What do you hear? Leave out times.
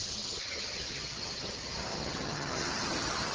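Sea surf washing on the shore with wind on the microphone.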